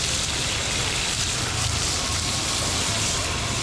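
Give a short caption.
Beef sizzling on a hot cast-iron plate and in a wok over gas burners: a steady frying hiss with a low, even rush beneath it.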